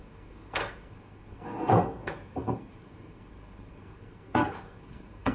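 A series of short knocks and clinks of a kitchen utensil against frying pans and a plate as food is served out. They come at uneven intervals, the loudest about one and a half seconds in.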